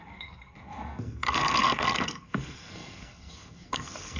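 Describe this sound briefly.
Kitchen utensils and dishes clinking and scraping.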